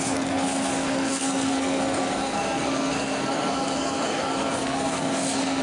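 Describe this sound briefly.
Steady mechanical drone of a large container ship under way, with a constant low hum over a rushing background noise.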